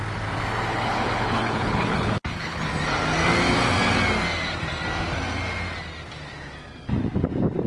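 Snowmobile engine running at speed as the sled drives past, its pitch rising and then falling as it goes by and fading. About seven seconds in a louder, choppier engine sound starts as the snowmobile churns through deep snow toward the camera.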